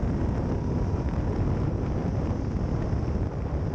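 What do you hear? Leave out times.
Sodi rental go-kart running at racing speed, heard from the driver's seat with heavy wind and road rumble on the onboard microphone.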